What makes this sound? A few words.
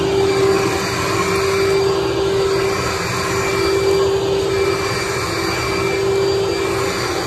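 vacuum cleaner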